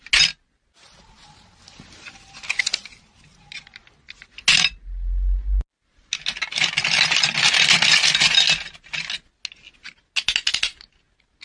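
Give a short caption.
Small plastic toy pieces, mini dolls and their plastic dresses, clicking and rattling as hands handle them: a few single sharp clicks.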